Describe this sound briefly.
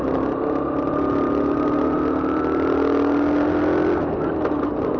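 Motorcycle engine running on the move, its pitch climbing slowly.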